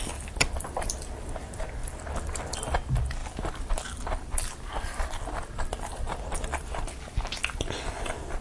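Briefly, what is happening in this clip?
Close-miked chewing and biting of mutton curry and rice eaten by hand, with frequent short clicks from the mouths.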